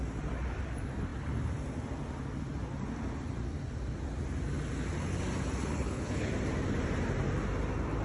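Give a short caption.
Road traffic at a busy intersection: a steady rumble of car engines and tyres as vehicles pass.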